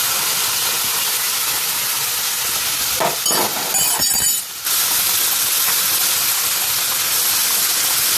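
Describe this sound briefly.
Sliced onions frying in oil in a metal pot, a steady sizzle, with a spoon now and then scraping and clinking against the pot as they are stirred.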